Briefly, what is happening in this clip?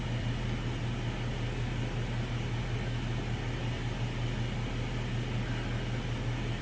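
Steady low mechanical hum with a constant hiss over it.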